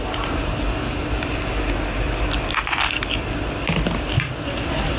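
A raw blue crab being pulled apart by gloved hands: the top shell is prised off and the body broken, giving scattered sharp cracks and clicks of shell, with a quick cluster about three seconds in.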